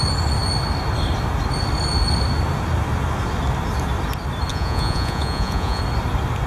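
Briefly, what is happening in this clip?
Steady low rumble of city noise with a long, high, steady wheel squeal from a passing rail vehicle.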